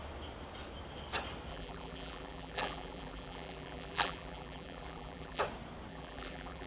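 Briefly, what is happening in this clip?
Kettlebell swings in a steady rhythm.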